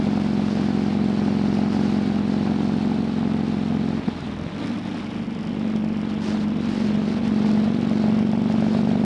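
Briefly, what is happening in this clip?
Motorcycle engine running under way over a steady rush of wind.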